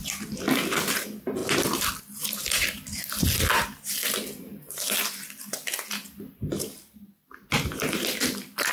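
Sticky slime with eyeshadow worked into it, squeezed and stretched by hand: irregular wet squelches, pops and clicks, with a short pause about three-quarters of the way through.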